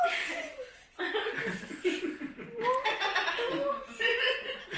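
People laughing in short, repeated bursts, with a louder burst near the end.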